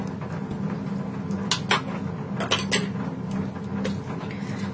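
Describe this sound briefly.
A few light, sharp clicks and taps as a nail brush and small manicure tools are handled and put away on a tabletop, over a steady low hum.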